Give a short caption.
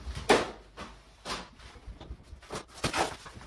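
Rustling and crinkling of silvery plastic wrapping being handled and pulled off a large packaged table, with scattered sharp crackles and knocks.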